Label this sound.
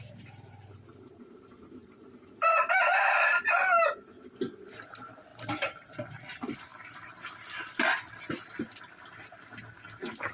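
rooster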